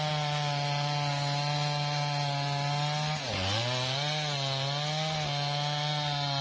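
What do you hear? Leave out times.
Small Maestro petrol chainsaw running at full throttle with its bar deep in the trunk of a large sengon (albasia) tree, cutting under heavy load.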